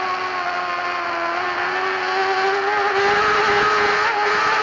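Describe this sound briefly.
Racing motorcycle engine held at high revs, heard from an onboard camera.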